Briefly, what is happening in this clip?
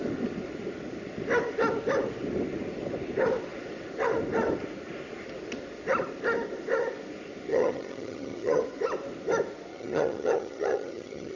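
A dog barking repeatedly, in short groups of two to four barks, over the low rumble of freight wagons rolling past.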